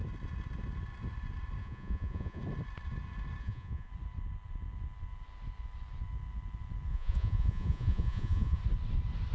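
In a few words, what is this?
rocket engine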